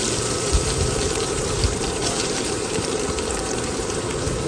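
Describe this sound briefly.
Food sizzling steadily in hot oil in a wok while it is stir-fried with a silicone spatula, with a few brief clicks of the spatula against the wok.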